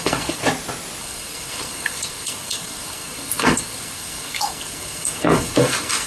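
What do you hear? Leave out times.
A small metal chuck part being handled against plastic pots as it is lifted out of blacking solution and rinsed in a tub of water: a few sharp knocks with lighter clatter between.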